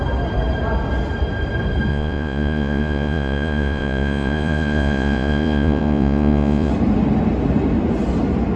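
E129 series electric multiple unit pulling away from a platform and gathering speed: a steady high whine that stops about two-thirds of the way through, under a low rumble of the passing cars that grows louder toward the end.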